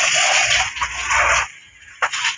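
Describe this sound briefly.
Sand scooped with a plastic cup and poured into the bed of a plastic toy dump truck, with plastic toys scraping in the sand: rustling and scraping in irregular bursts.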